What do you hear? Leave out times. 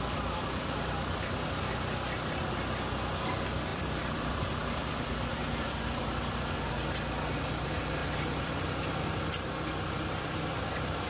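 Noodles stir-frying in a steel wok over a gas burner: a steady rush of burner and sizzling over a constant low hum, with a metal spatula now and then clinking against the wok.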